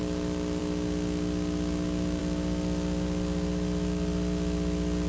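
Steady electrical hum with a faint high whine over even hiss, unchanging throughout: the noise floor of a silent 16mm film transfer with no recorded sound.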